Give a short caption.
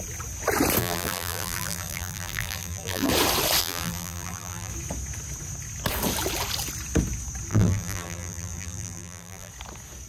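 Kayak paddle sweeping and slapping the water, throwing up spray in two long splashes, with a few sharp knocks in between.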